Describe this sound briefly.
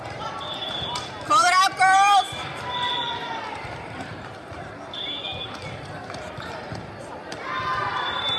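Indoor volleyball in a large, echoing hall: the ball is hit and bounces on the court, with short shouted calls from players over a steady crowd din.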